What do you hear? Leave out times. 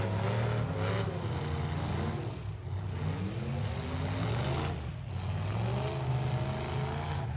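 Engines of limited-weld demolition derby cars revving hard, their pitch repeatedly rising and falling as the drivers throttle up and back off.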